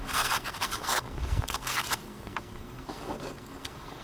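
Handling noise: rustling and scraping with a string of short sharp clicks and knocks, and no clear motor whine.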